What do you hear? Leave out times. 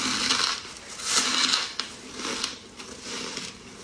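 Close-up crunching and chewing of snow-like white ice: a run of short, crisp crunches as a chunk is bitten and chewed.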